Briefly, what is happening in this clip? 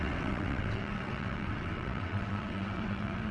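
Truck engine running outside.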